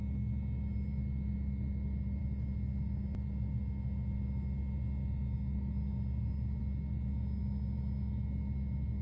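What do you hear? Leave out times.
Mi-8 helicopter heard from inside the cabin: a loud, steady drone of rotor and engines, with a constant high whine over it.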